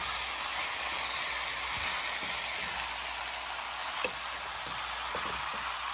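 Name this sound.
frying vegetables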